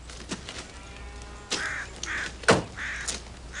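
A car door shutting with one sharp thunk about two-thirds of the way through, the loudest sound here, while a bird calls several times in short, evenly spaced calls.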